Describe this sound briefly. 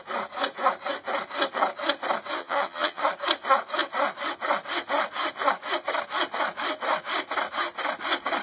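Hand saw cutting through a log of firewood with quick, even back-and-forth strokes.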